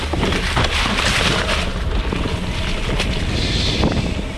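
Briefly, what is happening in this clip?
Yeti SB115 mountain bike riding singletrack, heard from a handlebar-mounted camera: knobby Minion DHR tires rolling over dirt with a steady rumble, frequent small knocks and rattles from the bike over roots and rocks, and wind buffeting the microphone.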